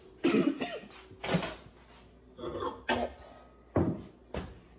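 Kitchenware clattering while tea is made: a mug, spoon and other utensils are knocked and set down in a string of short knocks, about seven in five seconds.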